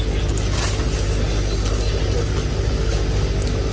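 Steady low mechanical hum with a thin constant tone above it, with a few faint ticks.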